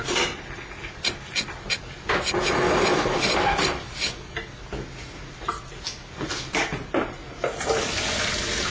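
Cooked sauerkraut being drained through a strainer: scattered knocks and scrapes of a utensil against the pot and strainer, a short stretch of pouring liquid about two and a half seconds in, and a steady rush of liquid from about eight seconds on.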